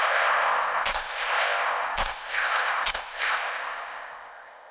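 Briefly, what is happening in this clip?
Semi-automatic .308 PSA AR-10 rifle firing through a cheap angular 'dragon' style muzzle brake, incredibly loud.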